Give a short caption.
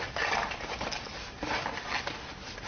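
A cardboard box and its packing wrap being opened and handled as a stainless steel tank is unpacked.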